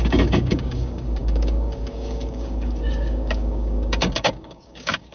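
Parked car's engine idling, a steady low rumble heard from inside the cabin. A few sharp clicks and knocks come about three and a half seconds in, and the rumble then fades to near quiet.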